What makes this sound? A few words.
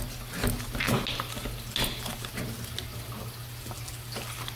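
watch handling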